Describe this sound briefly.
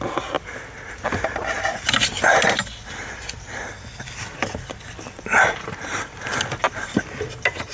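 Hands working plastic clips, brackets and wiring under a VW Golf Mk5 dashboard: irregular rustling, scraping and short clicks that come and go in bunches, with heavy breathing.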